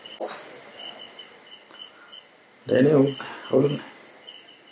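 Crickets chirping in a steady run of short, high chirps, about five a second. A person's voice sounds briefly twice, about three and four seconds in, louder than the crickets.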